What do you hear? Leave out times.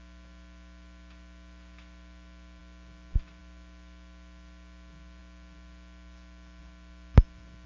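Steady electrical mains hum from the sound system, broken by three sharp knocks.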